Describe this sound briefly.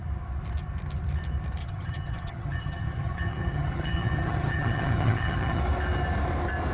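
CSX freight train passing close by: a low diesel and wheel rumble growing steadily louder.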